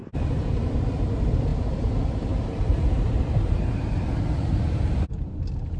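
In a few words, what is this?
car interior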